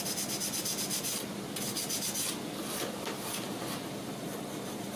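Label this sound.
rubbing paper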